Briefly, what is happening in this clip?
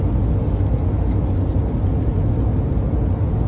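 Steady cabin noise inside a Toyota van cruising at highway speed: a low engine and road rumble with tyre noise, even and unbroken throughout.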